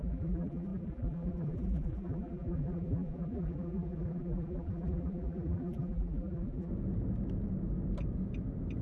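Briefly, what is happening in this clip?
Car cabin noise, a steady low rumble of engine and tyres while driving.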